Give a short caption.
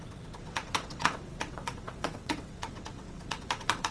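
Typing on a laptop keyboard.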